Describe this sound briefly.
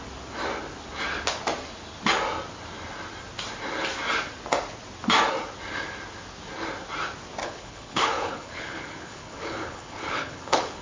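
A man breathing hard under exertion during slow push-ups.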